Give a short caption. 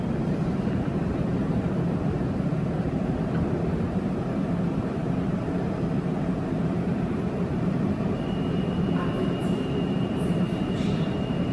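CAF metro train standing at the platform, its on-board equipment giving a loud, steady hum.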